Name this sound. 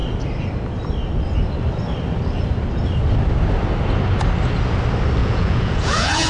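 drone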